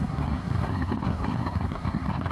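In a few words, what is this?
firework fountain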